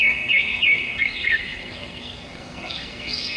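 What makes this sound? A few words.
bird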